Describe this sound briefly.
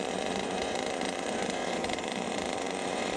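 Two 26cc two-stroke petrol engines of large-scale HPI Baja 5SC and 5B RC cars idling steadily, a buzzy chainsaw-like note with no revving.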